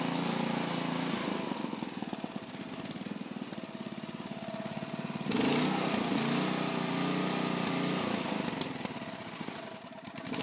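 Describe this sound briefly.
5 HP Briggs & Stratton single-cylinder four-stroke engine running fast.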